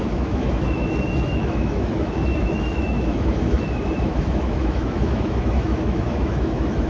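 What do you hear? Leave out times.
Steady low rumble with a constant mid-pitched hum running unchanged: ship's machinery and wind heard on board a general cargo ship in heavy seas.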